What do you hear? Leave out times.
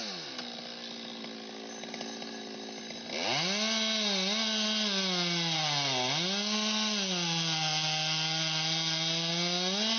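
A two-stroke chainsaw cutting through a tree trunk.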